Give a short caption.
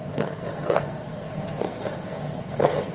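A fingertip tracing and scratching over the textured monogram coated canvas of a Louis Vuitton Speedy Nano bag, ASMR-style: faint scratchy rubbing with a few brief louder strokes.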